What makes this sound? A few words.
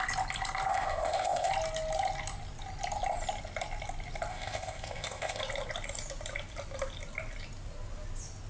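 liquid pouring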